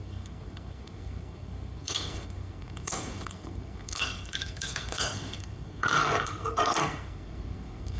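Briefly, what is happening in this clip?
Sharp plastic clicks and snaps from toy lipstick tubes being handled and opened, about a dozen in all, in two clusters with a short scraping rustle between them.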